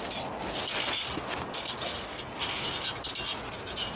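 Scrap steel rebar offcuts clinking and clattering against each other as they are handled and piled into a woven sack, in irregular bursts of metallic clinks, loudest near the end.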